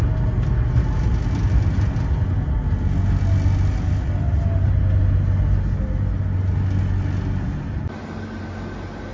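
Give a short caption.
Sengkang LRT automated people-mover train running with a loud low rumble and a whine falling in pitch as it slows.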